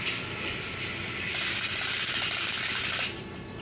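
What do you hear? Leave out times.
Die-cast toy trains running on plastic Take-n-Play track.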